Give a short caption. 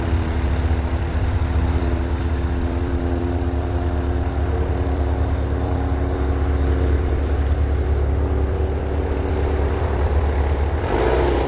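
Sonex homebuilt light aircraft's piston engine and two-blade propeller running at taxi power, a steady drone.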